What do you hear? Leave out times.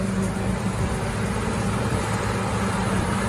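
Heavy diesel engines of a self-propelled forage harvester and the tractor hauling alongside it running steadily under load while chopping corn, with a low, even hum.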